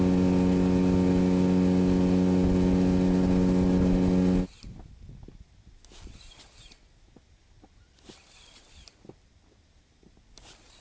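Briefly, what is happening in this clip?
Inflatable boat's outboard motor running at a steady throttle, one unchanging tone, while the boat travels.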